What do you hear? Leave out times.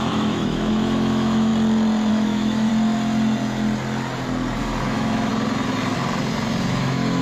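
Handheld electric tile vibrator running with a steady hum while pressed against a large wall tile, settling the tile into its cement adhesive bed.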